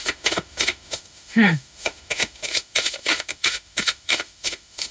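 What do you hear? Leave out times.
A tarot deck being shuffled by hand.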